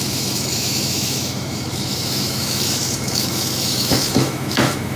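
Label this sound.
rattlesnake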